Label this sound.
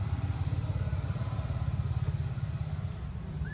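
animal call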